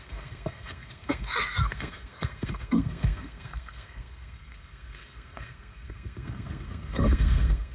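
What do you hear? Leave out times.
A foal and a pony moving about on sand.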